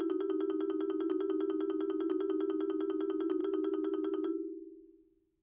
Sound effects > Other
Marimba Trill
Recorded and sampled from using LMMS with the Marimba Soft patch from the ILIO Synclavier Percussion + Vol. 2 World and Orchestral CD library.